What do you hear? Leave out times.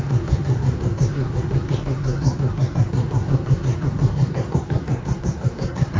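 Modified racing lawn mower's engine idling steadily.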